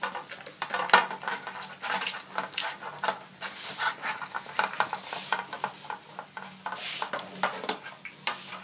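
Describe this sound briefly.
An Airedale terrier nosing and pawing at a rotating-disc treat puzzle: irregular clicks, knocks and clatter from the disc and treats, with short bursts of sniffing.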